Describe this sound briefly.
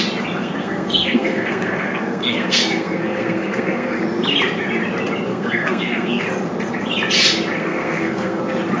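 A pug eating a peeled banana from a hand.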